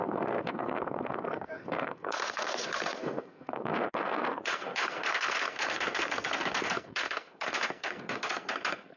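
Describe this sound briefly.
Several rifles firing at once on a firing line, the shots overlapping in rapid, irregular volleys.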